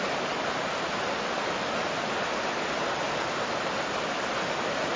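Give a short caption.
Fast whitewater mountain creek rushing over rocks in a steady wash of water noise.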